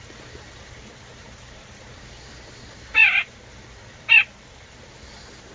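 Young white-breasted nuthatch giving two short calls a little over a second apart, the first slightly longer, about halfway through.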